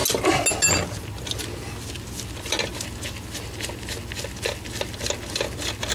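Metal clinks and rattles from a wrench and an oil burner's nozzle-and-electrode assembly being handled: a quick cluster of sharp clinks in the first second, then faint small clicks and handling noise.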